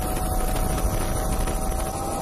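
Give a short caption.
Helicopter in flight: steady, loud rotor and turbine noise with a steady whine on top. The pitch of the whine shifts slightly a few times.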